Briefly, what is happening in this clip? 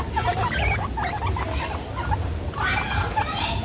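Guinea pigs making a quick run of short squeaks and chirps, with a faint low rumble underneath.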